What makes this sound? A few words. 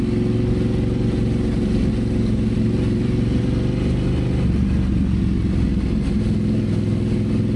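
motorcycle engine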